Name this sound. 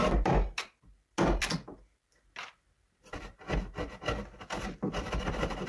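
handsaw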